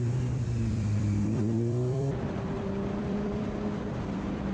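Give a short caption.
Sport motorcycle engine heard from the rider's onboard camera while filtering through slow traffic.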